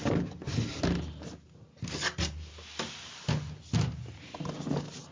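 Cardboard packaging box being handled: a string of thunks, scrapes and rustles as it is lifted, turned and knocked against the table.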